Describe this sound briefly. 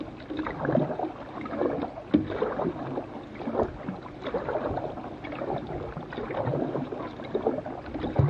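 Water gurgling and splashing along the hull of a small paddled boat under way, with irregular splashes from the paddle. There is no engine sound.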